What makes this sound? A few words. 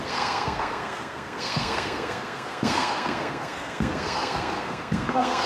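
footfalls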